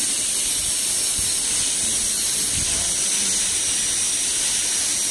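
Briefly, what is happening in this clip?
High-speed air-turbine dental handpiece running steadily with its water spray, a high whine over a loud hiss, as its bur cuts the palatal surface of a model incisor.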